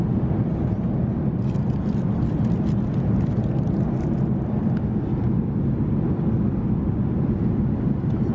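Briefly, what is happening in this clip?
Airbus A380 economy cabin noise in cruise flight: a steady, even low rumble of airflow and engines.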